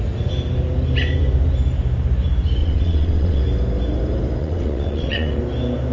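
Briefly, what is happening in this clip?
Small birds chirping in short, repeated high calls over a steady low rumble.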